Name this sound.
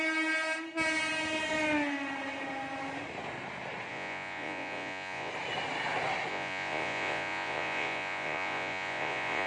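train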